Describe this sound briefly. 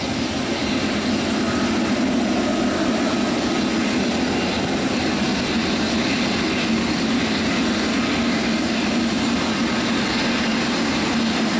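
Jet engines of a Boeing 777 freighter (GE90s) running steadily as the aircraft taxis onto the runway for departure.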